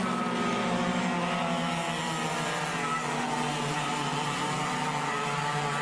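Several racing kart engines running hard as a pack passes, their overlapping pitches rising and falling with the throttle.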